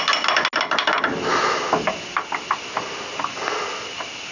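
Hand tools working at the lower ball joint of a truck's front suspension: a run of rapid metallic clicks for about the first second, then scattered light metal taps and clinks as a socket is fitted to the ball joint nut.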